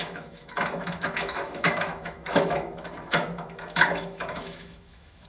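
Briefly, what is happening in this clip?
Rapid metallic clicking and rattling in several bursts with brief pauses: M10 cap-head bolts with spring washers being handled and threaded by hand into a steering rack's bevel box.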